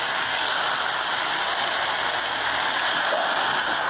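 Egg omelette frying on a hot flat-top griddle, a steady sizzle.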